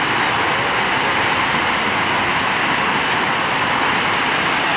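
Floodwater rushing through a breached river embankment: a steady, unbroken rush of turbulent water.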